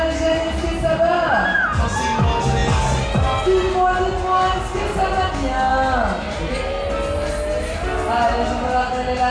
Soundscapes > Urban
250424 173154-1 FR Teen-agers enjoying funfair in Paris
Teen-agers enjoying a fairground ride at a funfair in Paris, France. (1st file) I made this recording while teen-agers were enjoying a fairground ride in a famous funfair called ‘’la Foire du Trône’’, taking place in eastern Paris (France), every year during late spring. Recorded in April 2025 with a Zoom H6essential (built-in XY microphones). Fade in/out applied in Audacity.
noise, atmosphere, roller-coaster, machine